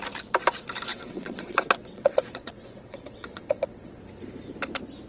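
A garden hoe scraping and knocking through a peat moss and perlite potting mix in a plastic wheelbarrow. The scrapes and clicks come irregularly, thickest in the first half, and fewer and fainter later.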